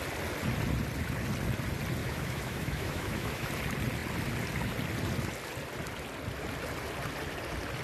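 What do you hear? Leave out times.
Shallow river water rushing and splashing through the gaps between granite stepping stones in a steady rush.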